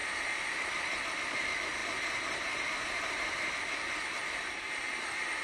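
Radio-controlled truck driving along pavement, heard through its own onboard camera: a steady whine from the drivetrain over a constant rush of tyre and road noise.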